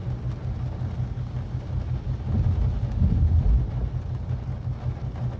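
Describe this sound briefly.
Mazda 3 driving, a steady low rumble of road and engine noise that swells and fades slightly.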